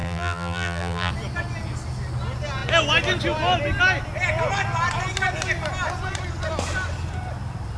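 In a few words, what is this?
voices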